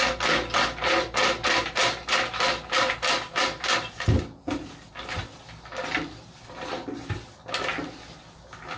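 Paper raffle tickets swishing inside a plastic bucket as it is shaken, about three strokes a second, for the first half. After a single dull knock, a hand rummages through the tickets in fainter, scattered rustles.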